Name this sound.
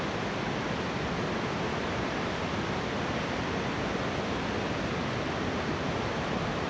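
waterfall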